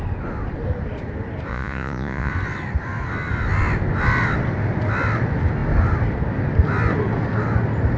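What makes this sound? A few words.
bird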